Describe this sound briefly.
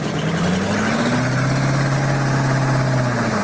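Oldsmobile 350 diesel V8 fires up and runs on diesel fuel.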